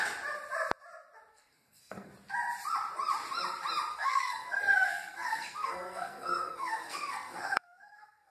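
Great Dane puppies whimpering and squealing, many short high cries overlapping, in a brief burst, then after a short lull a longer run that stops suddenly near the end.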